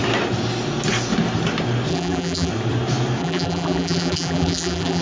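Light handling noise and a few sharp clicks as a new square rubber drive belt is stretched onto a cassette deck mechanism's motor pulley and flywheel, two clicks close together near the end. A low steady hum underneath.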